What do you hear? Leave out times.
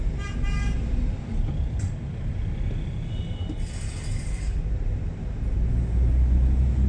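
City street traffic heard from a car driving along.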